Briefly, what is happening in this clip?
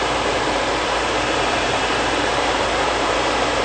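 Chicken livers sizzling in hot fat and flour in a pot on the stove: a steady, even hiss.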